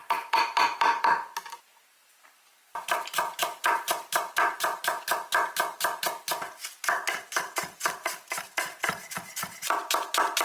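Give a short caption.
Kitchen knife chopping vegetables on an end-grain wooden cutting board.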